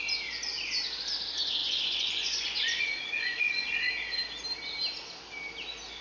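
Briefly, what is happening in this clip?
Forest songbird chorus: many birds singing at once, their songs and calls overlapping continuously. A fast, high trill on one pitch comes in a few times among them.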